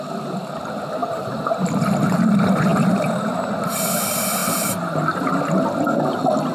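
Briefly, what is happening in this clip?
A scuba diver breathing through a regulator underwater.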